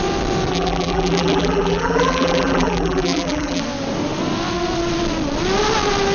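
FPV racing quadcopter's four SunnySuky 2204 2300kv brushless motors with DALPROP 5045 bullnose props whining in flight, as picked up by the onboard action camera, over a steady rush of air and propeller noise. The pitch climbs about one and a half seconds in, sags, then swings up and down again near the end as the throttle changes.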